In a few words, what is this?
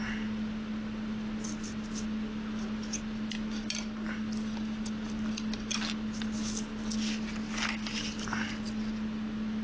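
craft knife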